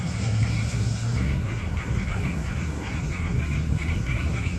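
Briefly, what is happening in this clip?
Outdoor evening ambience: continuous rapid high chirping over a steady low rumble.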